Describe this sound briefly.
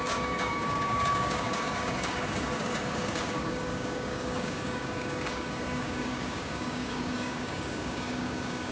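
Horizontal hydraulic baler running: a steady mechanical hum from its hydraulic pump and motor.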